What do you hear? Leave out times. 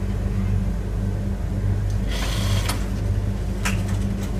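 Workroom of Juki industrial sewing machines: steady motor hum with scattered clicks and rattles from the machines at work.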